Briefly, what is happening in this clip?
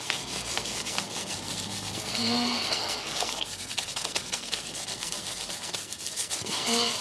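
Paper towel wiped and scrubbed back and forth over a Commodore PET keyboard's circuit board to clean it with isopropyl alcohol: a faint scratchy rubbing.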